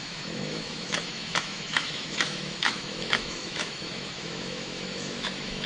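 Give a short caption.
Machete chopping at a plant stem.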